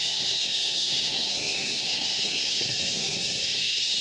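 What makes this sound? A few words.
zip line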